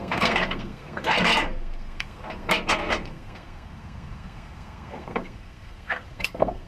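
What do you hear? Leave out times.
Bursts of metal clacks and rattles as hydraulic hose couplers and hitch parts are handled at the back of a tractor, some of them ringing briefly, over a low steady rumble.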